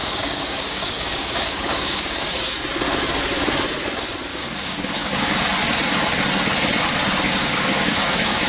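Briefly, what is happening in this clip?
Stationary single-cylinder engine running steadily, driving a homemade circular saw bench with its blade spinning.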